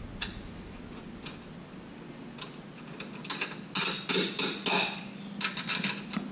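Light metallic clicks and ticks of coilover top-mount nuts being threaded by hand onto the strut-tower studs. There are a few sparse clicks at first, then a quick run of clicks about three seconds in.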